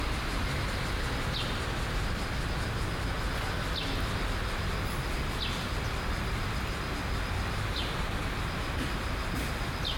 Surrounded by high-rise park, Bird calls
Taipei City, Taiwan